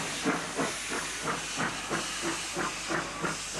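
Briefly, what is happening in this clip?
Steam locomotive running slowly past.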